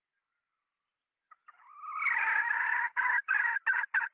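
Female red junglefowl calling: a short note about one and a half seconds in, then one long drawn-out call that swells, breaking into a run of short clucks that come quicker and shorter.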